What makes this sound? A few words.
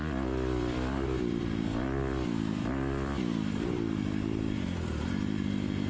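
dirt bike engine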